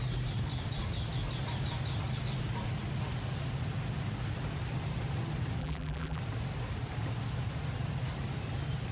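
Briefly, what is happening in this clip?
Birds calling over a steady low rumble of background noise.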